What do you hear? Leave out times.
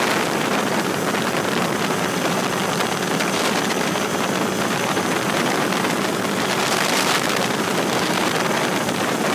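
Drifter ultralight aircraft's engine running steadily in flight, with wind rushing over the microphone.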